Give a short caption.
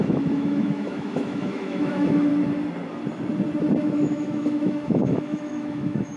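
Electric locomotive and double-deck regional coaches rolling past close by, wheels clicking over rail joints again and again.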